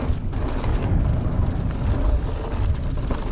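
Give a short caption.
Mountain bike rolling along a dry dirt singletrack covered in fallen leaves: the tyres crunch over the leaves and the bike rattles, under a loud, fluctuating low rumble of wind on the microphone.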